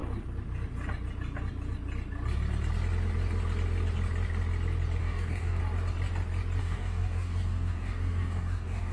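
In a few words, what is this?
backhoe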